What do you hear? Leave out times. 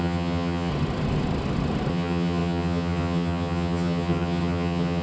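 Steady cockpit noise of a Boeing 737-400 taxiing, its CFM56 engines at idle.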